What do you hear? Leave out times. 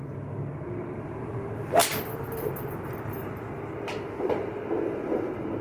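Golf iron striking a ball off a driving-range mat.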